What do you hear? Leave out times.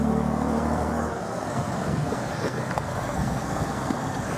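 Vintage AEC Regal IV RF single-deck bus's diesel engine accelerating past.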